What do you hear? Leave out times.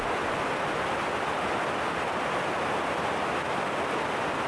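Stream water rushing and splashing steadily over a low rock ledge in a small cascade.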